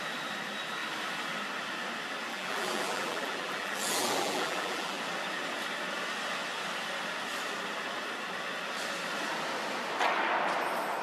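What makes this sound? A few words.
hall ambience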